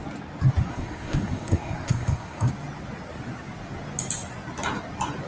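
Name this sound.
computer mouse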